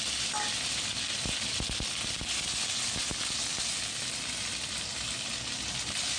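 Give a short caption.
Diced luncheon meat sizzling in hot oil in a nonstick wok: a steady frying hiss with scattered pops.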